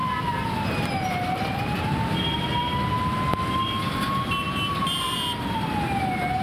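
Ambulance siren wailing slowly, its pitch sinking and climbing back in a cycle of about five seconds, over the low noise of jammed traffic. A few short higher beeps sound in the middle.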